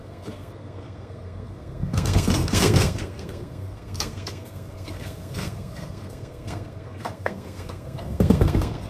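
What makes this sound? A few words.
plastic pipe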